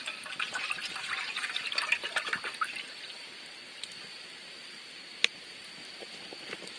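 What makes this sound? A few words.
water pouring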